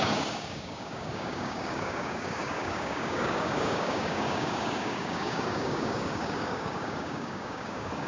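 Ocean surf washing on the shore, a steady rushing noise that swells and eases slowly, with some wind on the microphone.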